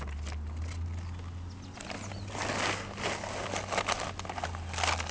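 Shovel digging into a pile of wood chip mulch and tipping it into a dog food bag: crunching, rustling scrapes with sharp clicks, thickest from about halfway through, over a steady low hum.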